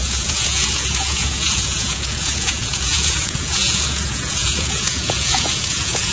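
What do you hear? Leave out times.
Black tiger prawns sizzling on a hot iron pan over a wood fire, with scattered crackles and pops.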